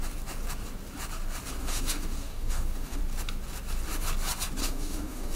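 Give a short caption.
Watercolour brush scrubbing and dabbing wet paint on textured watercolour paper: soft, irregular scratchy strokes, some in quick clusters, over a faint low room hum.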